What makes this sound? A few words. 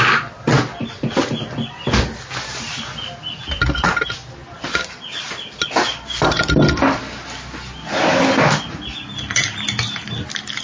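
spoon and mug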